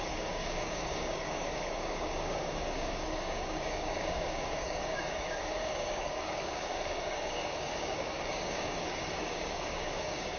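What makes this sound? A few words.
freight train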